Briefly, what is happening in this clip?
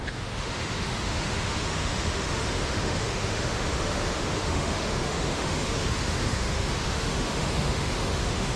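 Steady rush of falling water from a small waterfall, with an uneven low rumble of wind buffeting the microphone underneath.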